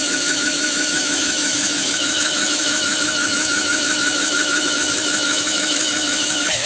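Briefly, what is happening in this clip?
Small geared DC motor running steadily, turning a homemade RC differential axle through a driveshaft: a steady whirring hum of motor and gears.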